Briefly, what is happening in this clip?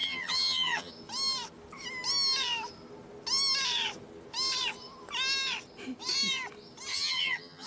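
Young kitten meowing over and over.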